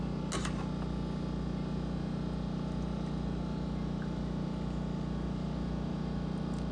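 Steady low hum with background noise, broken by one sharp click less than half a second in and a couple of faint ticks near the end.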